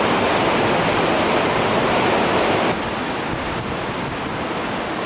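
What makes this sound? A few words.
river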